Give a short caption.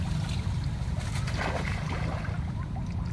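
Water splashing as macaques drop and move in a muddy pond.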